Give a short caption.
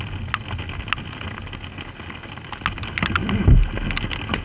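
Rain falling steadily on the lake and the kayak, with many sharp ticks of drops striking close to the camera and irregular low thumps and rushes throughout.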